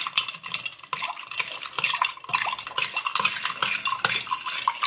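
Steel spoon stirring in a glass mug with ice cubes, clinking and scraping against the glass and the ice in a quick, uneven run of clicks.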